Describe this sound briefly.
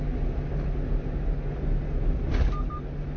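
Inside the cab of a 1-ton truck cruising on a highway: a steady drone of engine and tyre noise, with three brief clicks or knocks.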